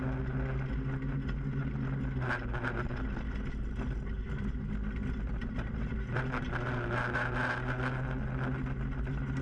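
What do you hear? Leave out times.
Off-road go-kart engine running steadily as the kart drives along, heard on board, its note rising and falling a little with the throttle.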